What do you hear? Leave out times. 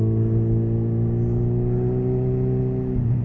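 Suzuki B-King motorcycle's inline-four engine pulling steadily in gear, its pitch creeping slowly upward.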